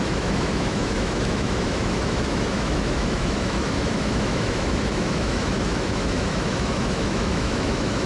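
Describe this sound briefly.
Rushing water of a mountain stream, a loud, steady wash of flowing water with no pauses.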